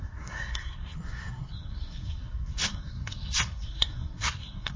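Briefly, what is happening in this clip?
Ferro rod scraped hard with a steel striker to throw sparks onto tinder.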